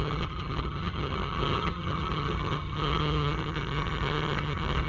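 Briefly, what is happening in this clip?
Shifter kart's two-stroke engine running hard at high revs, heard from on board.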